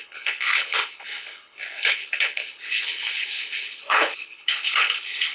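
Wooden frame and canvas folding bag being folded and handled on a wooden tabletop: a quick run of sharp clicks and wooden knocks with cloth rustling between them. Two louder knocks come near the end as the wooden board and bundle are set down.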